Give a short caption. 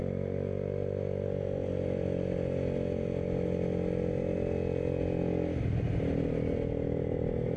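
Motorcycle engine running while riding.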